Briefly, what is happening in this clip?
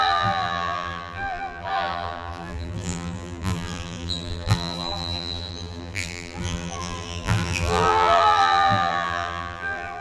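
Volleyball being played in a large, echoing gymnasium: the ball is struck again and again by hands and arms in short sharp hits, and players shout and call out during the rallies.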